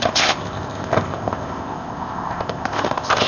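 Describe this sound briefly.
Skateboard on asphalt: the wheels rolling, with repeated sharp clacks and slaps as the deck is popped and lands on the ground during trick attempts.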